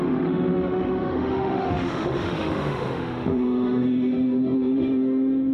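BMW M4 GT3 race car's twin-turbo straight-six engine at high revs. Its pitch falls between about two and three and a half seconds in, with a few sharp cracks, then holds steady.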